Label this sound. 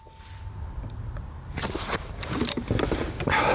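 air rifle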